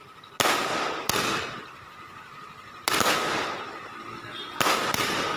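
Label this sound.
firecracker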